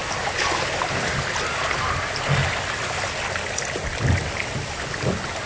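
Water rushing steadily down a water slide, with a few soft low thumps.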